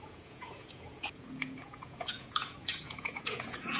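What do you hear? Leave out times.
Baby macaques chewing roasted corn kernels.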